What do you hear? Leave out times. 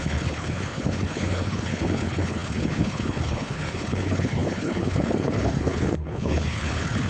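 Large electric fan running: a loud, rough motor-like rumble with a throbbing low end and rushing air.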